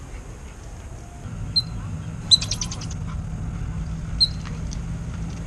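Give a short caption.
Squirrel alarm chirps at a dog.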